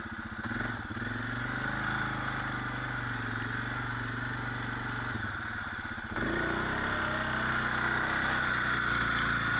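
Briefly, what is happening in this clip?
A 4x4 quad's (ATV's) engine running as it drives at low speed, a steady hum with small changes in revs.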